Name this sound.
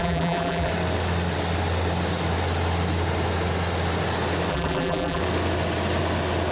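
combine harvester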